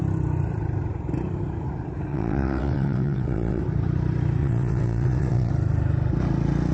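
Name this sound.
motorcycle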